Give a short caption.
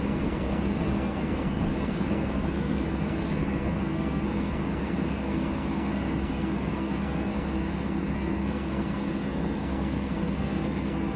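Engine boat's motor running steadily under way, an unchanging drone with a low hum, heard from on board.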